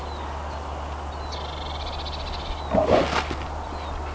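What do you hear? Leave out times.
Small birds chirping and singing over a steady low wind rumble on the microphone.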